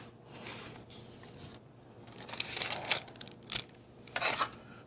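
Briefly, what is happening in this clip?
Cellophane wrap crinkling and tearing as it is pulled off a stack of Topps baseball cards.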